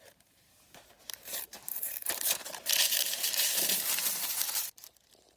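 A single-serve Frosted Flakes box and its inner plastic bag crinkling and tearing as they are opened, then the corn flakes poured into a paper bowl in a steady rattling rush for about two seconds that stops abruptly a second before the end.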